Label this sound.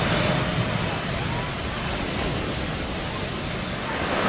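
jet airliner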